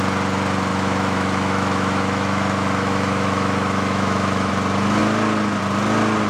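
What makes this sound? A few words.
lawn mower engine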